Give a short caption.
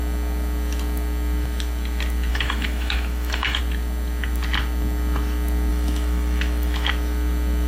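Steady low electrical hum.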